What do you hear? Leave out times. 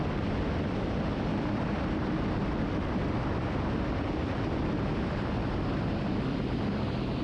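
Kawasaki Z750 motorcycle riding along, heavy wind rushing over the microphone over a steady engine note.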